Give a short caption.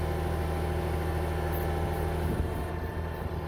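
Bulldozer's diesel engine running steadily at an even speed, with a few sharp clicks.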